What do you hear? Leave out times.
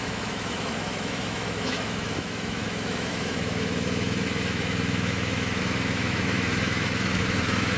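Small engine of a ride-on miniature railway locomotive running steadily, growing gradually louder as the train draws closer.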